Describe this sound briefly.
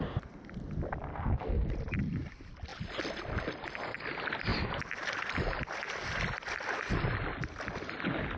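Surfboard being hand-paddled through choppy sea: arms splashing and water sloshing against the board in irregular strokes, with wind buffeting the microphone of a waterproof action camera held close to the water.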